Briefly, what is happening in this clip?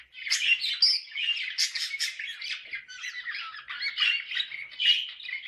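Budgerigars chattering nonstop with squawks and chirps.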